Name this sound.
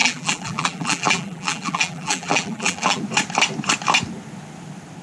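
hand vacuum pump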